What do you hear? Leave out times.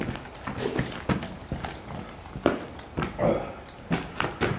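A person moving about on the ground near the camera: irregular footstep taps and scuffs, with a few short, louder rustles.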